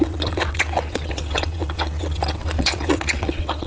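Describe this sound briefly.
Close-miked eating of ogbono soup with meat and garri fufu: steady wet chewing and biting with many small mouth clicks, over a low steady hum.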